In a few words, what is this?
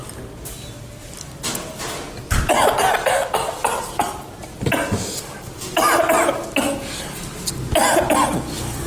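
cough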